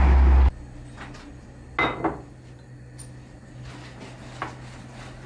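A steady outdoor rumble cuts off after about a second. Then a porcelain teapot and its lid are set down on a stone countertop: one sharp clink with a brief ring, a lighter clink just after it, and a faint tap a few seconds later.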